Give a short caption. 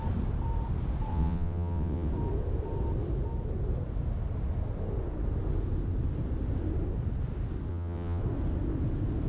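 Airflow rushing over the microphone of a flying paraglider pilot. Over it, a variometer gives a steady series of short beeps whose pitch dips, rises and sinks again, a sign that the glider is climbing in lift.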